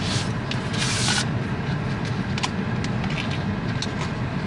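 Cardboard watch-band box being handled: two short sliding rustles in the first second and a half, then a few light taps, over a steady low rumble from the car.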